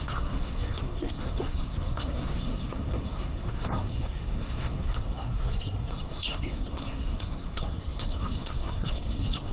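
Chickens clucking faintly, with scattered small sharp clicks.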